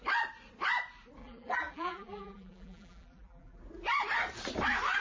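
Dog barking: sharp barks about every half second to a second at first, a quieter drawn-out whine around the middle, then a quick flurry of barks near the end.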